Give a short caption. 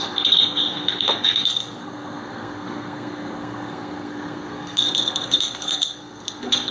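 A bottle cap batted about by a cat, clattering and skittering across a ceramic tile floor in bursts of quick clicks, with pauses between. A steady low hum runs underneath.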